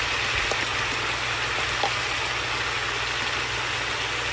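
Cabbage and onions sautéing in oil in a pot, with a steady sizzle over a low steady hum and a light click about two seconds in.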